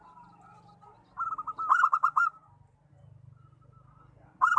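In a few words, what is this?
zebra dove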